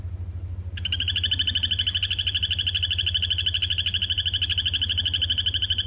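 Male Kokoe poison frog (Phyllobates aurotaenia) giving its territorial call: a high-pitched, rapid trill of evenly spaced pulses. It starts about half a second in, holds steady for about five and a half seconds, and stops abruptly.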